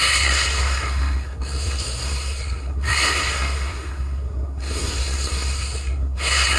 Sound effects > Human sounds and actions
HMNSnor-Blue Snowball Microphone Snoring, Breathing, Nose Nicholas Judy TDC
Blue-brand, Blue-Snowball, breath